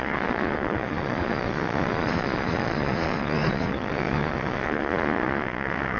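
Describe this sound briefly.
Continuous scraping hiss of a fast slide over packed snow, mixed with wind buffeting the camera microphone.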